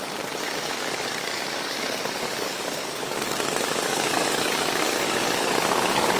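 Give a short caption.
Pre-1916 vintage motorcycle engines across several shots. An early Indian V-twin starts and runs with loud, irregular firing strokes.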